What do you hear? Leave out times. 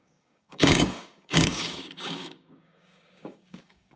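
DeWalt XR cordless impact wrench hammering in short bursts to loosen a riding mower's 5/8-inch blade bolt.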